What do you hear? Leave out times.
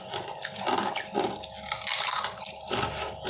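Mouth crunching and chewing pieces of frozen yellow ice, with sharp crackles bite after bite.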